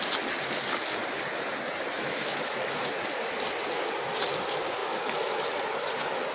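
River water running over stones in shallow riffles: a steady rushing that neither rises nor falls.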